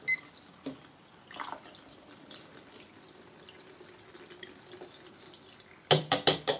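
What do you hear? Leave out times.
Stabilizer being poured from a plastic bottle into a film developing tank: a faint trickle of liquid among scattered clicks and knocks of bottle and tank.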